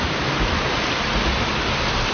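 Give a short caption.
Steady rushing of a mountain stream over rocks, with an irregular low rumble on the microphone and a couple of brief knocks.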